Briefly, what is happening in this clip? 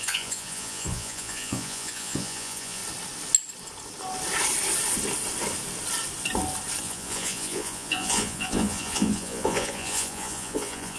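Slotted wooden spatula stirring and scraping prawn masala around a metal pot, with many small knocks and scrapes against the pot over a steady frying sizzle.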